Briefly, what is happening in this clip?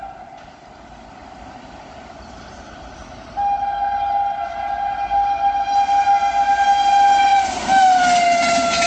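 Express passenger train running through at speed. The locomotive's horn gives a long blast.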